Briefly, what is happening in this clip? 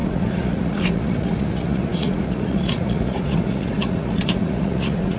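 Close-up chewing and biting: wet mouth noises and scattered sharp clicks from someone eating. Under it is the steady low hum of the car running.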